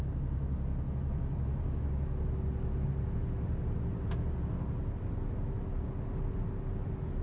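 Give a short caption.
Mercedes Actros 1851 truck's straight-six diesel running steadily while driving, heard from inside the cab, its engine note shifting a couple of times.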